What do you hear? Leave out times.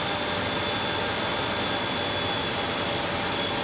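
A YS-11's Rolls-Royce Dart turboprop engines heard from inside the cockpit as the airliner rolls along the runway: a loud, steady drone with a high whine held over it.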